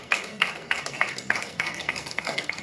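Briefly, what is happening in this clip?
Audience applauding.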